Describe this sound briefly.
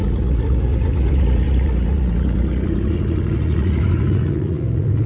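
Rock crawler buggy's engine running under load at low speed, revving up and easing off as it crawls up steep rock ledges.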